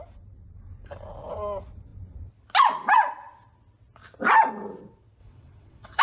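A small curly-coated puppy barking: two quick sharp barks, then two more single barks about a second and a half apart, after a faint soft whine.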